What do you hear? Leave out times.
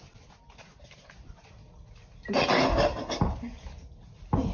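Fragrance pump spray being sprayed onto the body in short hissing bursts.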